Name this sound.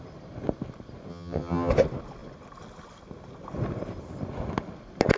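fishing rod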